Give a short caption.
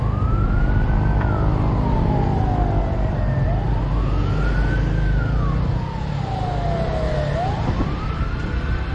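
Emergency-vehicle siren wailing.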